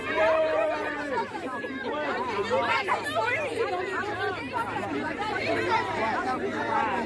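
Crowd chatter: several voices talking over one another at once, none clear enough to make out.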